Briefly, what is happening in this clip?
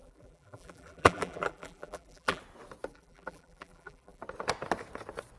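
Gloved hands handling wiring and zip ties against the roll cage and plastic bed: irregular rustling and crinkling with scattered sharp clicks.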